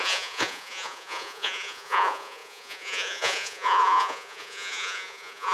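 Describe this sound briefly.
A man breathing hard in short, forceful exhales, panting during a set of burpees with push-ups, with a couple of sharp thumps.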